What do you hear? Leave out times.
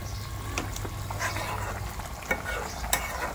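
Metal ladle stirring a simmering chicken curry in a wok: a faint hiss of the bubbling gravy with a few light clicks of the ladle against the pan.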